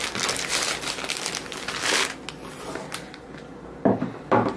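Packaging crinkling and rustling as the contents are taken out of a box. It eases off about halfway through, and two sharper crackles come near the end.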